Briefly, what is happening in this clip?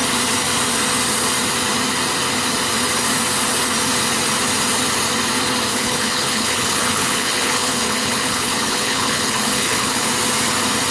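Bosch electric paint sprayer running steadily: its turbine blowing air down the hose with a steady hiss and hum as the spray gun atomises paint.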